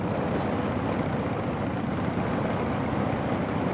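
Harley-Davidson Fat Boy V-twin running steadily at cruising speed, its rapid exhaust pulses mixed with wind rush.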